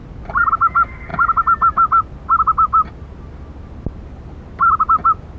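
Zebra dove (merbok) giving its rapid stuttering cooing call, the 'kerok': four bursts of quick, evenly spaced notes, a short pause between each. A single sharp click falls between the third and fourth bursts.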